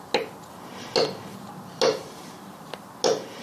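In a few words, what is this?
screw clamp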